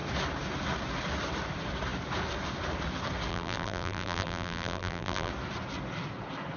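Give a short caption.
LARS 2 multiple rocket launcher firing a ripple salvo of 110 mm rockets: a sharp blast as the first rocket leaves.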